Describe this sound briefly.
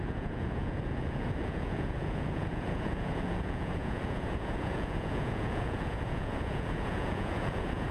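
Car pulling away and accelerating.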